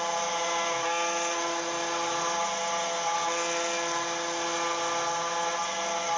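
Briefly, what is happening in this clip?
CNC router spindle whining steadily as its bit mills a groove into Three Rivers stone.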